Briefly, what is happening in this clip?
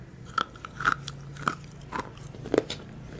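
Close-up eating of crispy fried chicken.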